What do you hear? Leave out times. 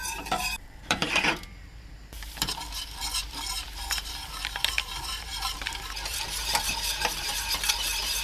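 Wire whisk stirring and scraping against a stainless steel saucepan, beating liquid and instant mashed potato mix as it thickens into mash.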